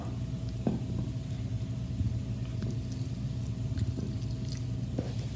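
Fingers pulling apart flakes of cooked salmon on a plastic plate, making soft squishy handling noises and small scattered clicks over a steady low hum.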